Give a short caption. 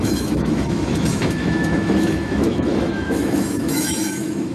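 Diesel freight locomotive running at low speed as it moves a boxcar past, with wheels clicking over rail joints and brief wheel squeals.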